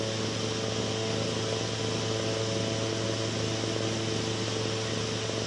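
A steady low electrical-sounding hum with an even hiss over it, unchanging throughout.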